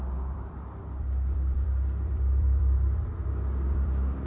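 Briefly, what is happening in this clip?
Steady low rumble of road traffic, swelling and easing.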